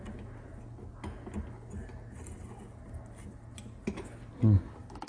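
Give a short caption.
Hand tools working on a TVS Metro motorcycle engine's cylinder head.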